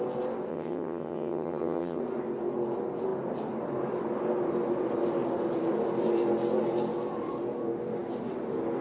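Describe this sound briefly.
NASCAR Craftsman Truck Series race trucks' V8 engines running at racing speed on a road course, their pitch rising and falling as they brake and accelerate through the corners.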